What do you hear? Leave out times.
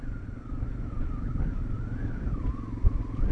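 Yamaha TW200's single-cylinder four-stroke engine running as the motorcycle rides a rough dirt trail, its pitch rising and falling with the throttle over a heavy low rumble.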